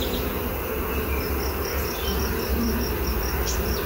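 Honeybees humming quietly around an opened nuc box. A high, even chirping of short notes, about three a second, runs over it from about one and a half seconds in.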